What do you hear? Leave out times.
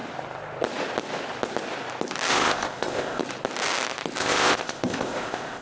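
Weco 'Podium' fireworks compound firing: a rapid string of sharp bangs as shots burst, with crackling in between.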